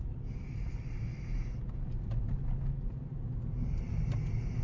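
Car cabin noise on the move: a steady low rumble of engine and tyres on the road. A high buzzing comes and goes twice over it.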